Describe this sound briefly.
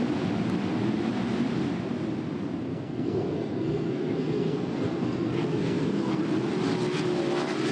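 A pack of winged dirt-track sprint cars racing, their V8 engines making a continuous loud din. Several engines sound at once, their pitch wavering up and down.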